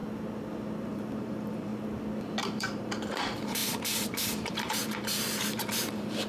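Handheld plastic spray bottle misting houseplants: a quick series of about ten squirts over some four seconds, starting about two and a half seconds in, over a steady low room hum.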